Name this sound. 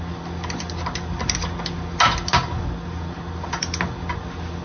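torque wrench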